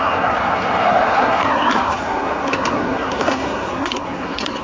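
A vehicle passing by, heard from inside a parked car: its road noise swells and fades over a few seconds. A few light clicks come near the middle and near the end.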